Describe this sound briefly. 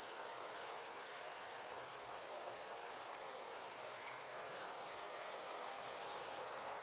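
A steady, high-pitched chorus of crickets trilling without a break.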